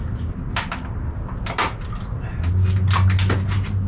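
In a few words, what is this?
handling noise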